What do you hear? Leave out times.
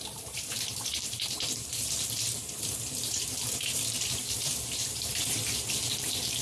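Bathtub tap running, its stream splashing onto a small hand-held plate and into the tub.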